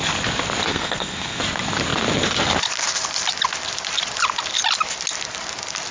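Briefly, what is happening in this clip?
Rain dripping.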